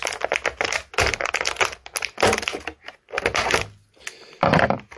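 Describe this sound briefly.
Clear plastic packaging of a boxed action figure being handled and cut open: irregular crinkling and crackling with sharp clicks as the plastic ties holding the figure are cut.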